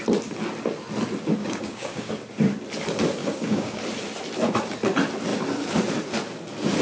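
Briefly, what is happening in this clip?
Large cardboard shipping box being handled: rustling and scraping of cardboard with repeated knocks as the box is tipped over and the boxed hoverboard is worked out of it.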